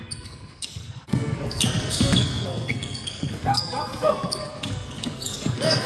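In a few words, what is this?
basketball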